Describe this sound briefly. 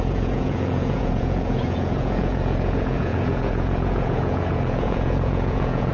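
A passenger boat's engine running steadily under way: a loud, low drone with an even throb, over the rush of the boat's wake along the hull.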